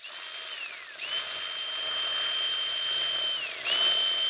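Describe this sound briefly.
Electric fillet knife trimming the bloodline from a striped bass fillet, its motor running in bursts. Each burst is a steady high whine that winds down when the knife is switched off and comes back up to speed, several times over.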